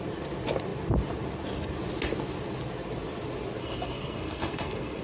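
Cardboard delivery box being handled and opened by hand: a few scattered knocks and clicks, the loudest a dull thump just over half a second in.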